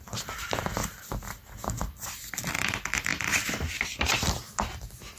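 Catalog pages being turned by hand: paper rustling and crinkling with many small crackles, loudest from about two and a half to four and a half seconds in.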